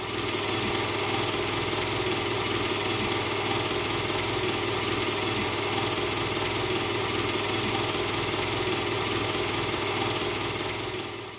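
Steady mechanical running hum and whir with a low drone and hiss, fading in just after the start and fading out near the end.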